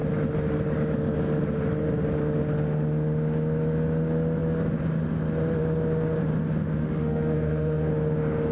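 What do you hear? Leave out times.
Sport motorcycle engine running at a steady cruise in freeway traffic, heard from the rider's camera over road and wind noise.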